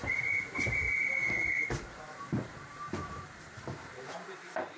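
Railway whistle on a heritage steam line blowing a steady high note, a short blast and then a longer one, with another starting near the end. Sharp clicks come about two seconds in and near the end.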